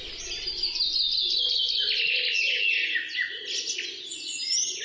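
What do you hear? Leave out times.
Many birds chirping and whistling at once in a dense chorus, with quick falling whistles, over a faint steady high ringing.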